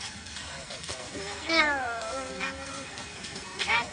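A monkey calling: one drawn-out, cat-like whimpering call that falls in pitch and then levels off, about halfway through, and a short high call just before the end.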